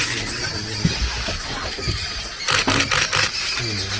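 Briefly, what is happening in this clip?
Camera shutters firing in quick bursts.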